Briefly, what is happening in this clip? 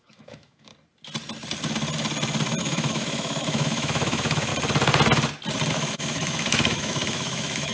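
Reciprocating saw attachment on a cordless drill cutting a birch board: two short starts.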